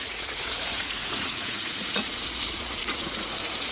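Raw goose meat frying in hot fat and onions in a kazan, a steady sizzle with a few sharp pops, the loudest about two seconds in.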